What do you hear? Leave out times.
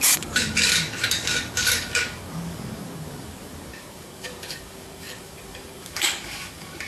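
Sink bottle trap and drain pipe fittings being handled and screwed together.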